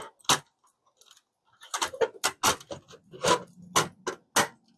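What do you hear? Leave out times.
Hard parts of a rotating jewelry organizer clicking and clattering as they are fitted together by hand: a few scattered clicks.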